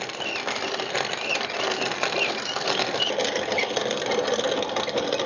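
Hand-cranked cast-iron grain mill grinding dried corn kernels on a coarse first-pass setting: a steady, dense crackling grind as the kernels are crushed between the burrs.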